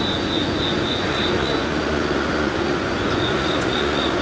대한민국 서울특별시 방배5주택재건축구역 - Bangbae 5th Deconstruction Zone
Bangbae 5th Deconstruction Zone, Magpie
방배5주택재건축구역, 낮